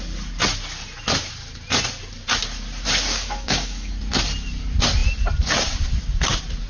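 A hoe chopping into earth with repeated sharp strikes, about one every two-thirds of a second, as steps are dug into the pond bank.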